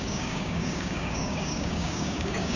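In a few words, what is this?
insect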